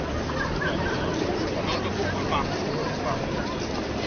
dzielnica I Stare Miasto, Cracovie, Pologne - RYNECK trompette
Crowdy holliday afternoon on the historical square of Krakov. At six p.m, everyday, a trompet player blows 4 times (once towards each cardinal direction) from the top of the cathedral’s tower. If the one toward the square can be clearly heard, the three others get more or less lost in the crowd’s rumor, but yet not completely.